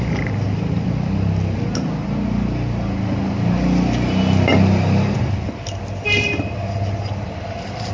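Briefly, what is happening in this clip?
Sharp clicks and clinks of a dismantled electric iron's metal parts being handled and set down.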